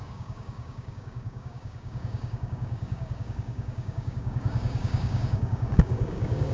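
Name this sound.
train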